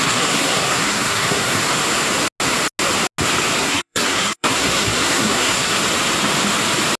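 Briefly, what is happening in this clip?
Muddy floodwater of a swollen river rushing past in a steady, loud torrent.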